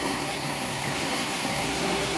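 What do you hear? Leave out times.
Large band sawmill running steadily as its band blade saws through a log: a constant machine hum with several held tones under a wide hiss.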